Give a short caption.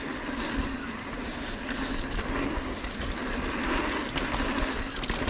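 Ibis Ripmo AF mountain bike riding fast over a rough dirt trail: steady tyre noise on dirt and gravel, with many small knocks and rattles from the bike over the rough ground, and wind rumble on the camera microphone.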